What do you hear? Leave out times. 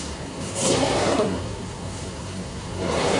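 Automatic CNC glass cutting machine running: a steady motor hum under repeated swelling whooshes as the gantry drives the cutting head across the glass table.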